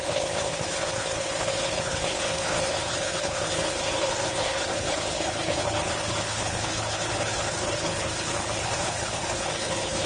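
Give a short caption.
Mitsubishi 4D four-cylinder diesel engine of a fishing boat running steadily, under the even hiss of heavy rain.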